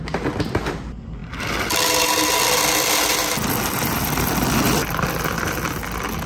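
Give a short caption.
Roasted coffee beans poured from a bag into a clear canister.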